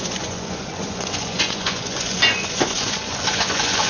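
Sliced bok choy sizzling in very hot sesame oil in a stainless steel frying pan, with a few sharp clicks of metal tongs against the pan as the vegetables are tossed.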